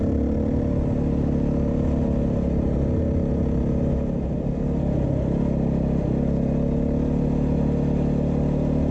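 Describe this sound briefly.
Beta 390 RR-S single-cylinder four-stroke dirt bike engine under way, its pitch rising and falling as the rider works the throttle and gears.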